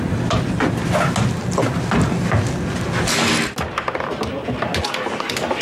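A soccer ball being juggled: short soft knocks of the ball on foot and knee, roughly two a second. A little over three seconds in comes a brief rush of noise, followed by lighter, quicker clicks.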